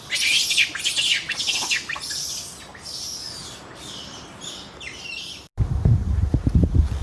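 Young macaques giving repeated high-pitched squeaky calls. After a sudden cut near the end, low rumbling wind noise on the microphone.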